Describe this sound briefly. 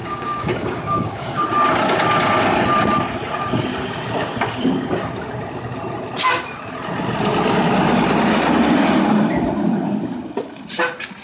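Natural-gas automated side-loader garbage truck at work.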